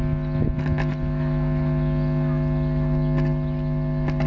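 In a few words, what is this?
bell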